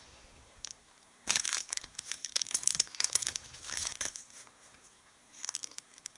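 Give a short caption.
Plastic blister pack being peeled apart and handled: crinkling and tearing crackles that come and go in irregular spells.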